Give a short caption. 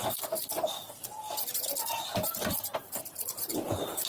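Scissors snipping through a sheep's wool in quick, repeated crisp cuts during traditional hand shearing.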